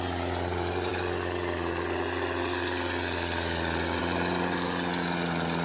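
Tractor engine sound from an RC model Preet tractor, running steadily at a low, even pitch with no change in speed.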